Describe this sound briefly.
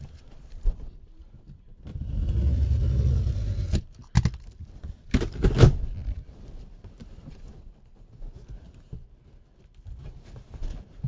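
Large cardboard shipping box being handled and shifted on a tabletop: bumps and sharp knocks.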